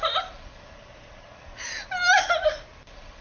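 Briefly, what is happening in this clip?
A woman crying in distress.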